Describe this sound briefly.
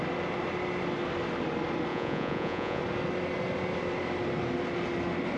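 Bobcat skid steer loader's diesel engine running steadily as it carries a steel squeeze chute.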